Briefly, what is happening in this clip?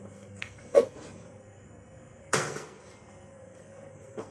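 Irregular metallic knocks and clanks, about ten over the stretch, from the stainless-steel tub of a bakpia filling mixer as it is tipped and the cooked mung bean paste is worked out, over a faint steady hum.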